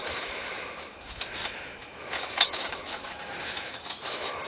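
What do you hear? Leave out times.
A thin steel sawmill bandsaw blade being flexed and twisted by hand: the band rattles and clinks throughout.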